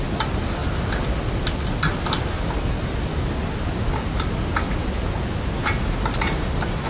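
Small irregular metallic clicks and ticks as an Allen key turns the fixing screw of a glass-shelf wall bracket, with a few louder clicks about one and a half seconds in, about five and a half seconds in and near the end.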